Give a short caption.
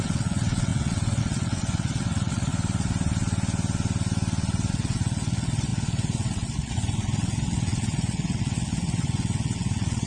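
Small engine-driven water pump running steadily at constant speed, drawing water from a pond, with the continuous hiss of its outlet jet spraying water.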